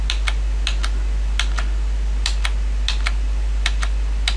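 About a dozen light clicks from a computer mouse and keyboard, several coming in quick pairs, over a steady low hum.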